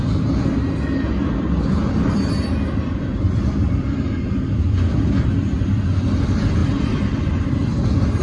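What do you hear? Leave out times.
Double-stack intermodal train's container well cars rolling past close by: a steady, loud rumble of steel wheels on rail.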